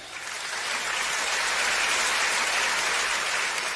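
Audience applause from a large seated crowd, building up over the first second, holding steady, then easing slightly near the end.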